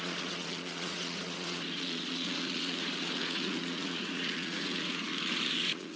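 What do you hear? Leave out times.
Single-engine floatplane's engine and propeller running at high power with a steady drone during a takeoff run over the water.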